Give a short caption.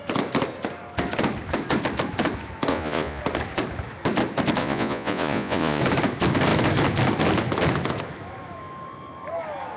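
Aerial fireworks going off in a rapid barrage: many overlapping bangs and crackles.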